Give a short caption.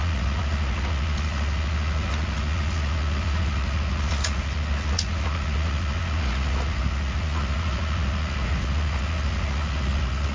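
Ford F-150 PowerBoost's 3.5-litre twin-turbo V6 idling steadily after a remote cold start at about −21 °C, with the gas engine running to warm up before the truck drops into hybrid mode.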